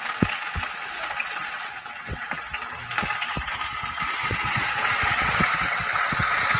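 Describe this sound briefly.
Chopped onions sizzling in hot mustard oil in an aluminium kadai, stirred with a metal spatula that scrapes and knocks against the pan.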